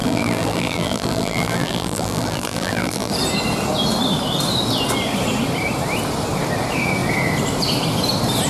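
Songbirds chirping and singing faintly, many short calls over steady outdoor background noise, with a few faint clicks.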